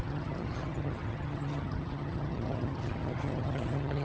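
Steady low outdoor background rumble, with a faint knock about two seconds in.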